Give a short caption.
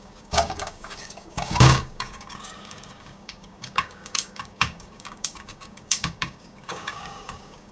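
Irregular clicks and taps of an Atari 1200XL circuit board and its plastic case being handled and worked loose.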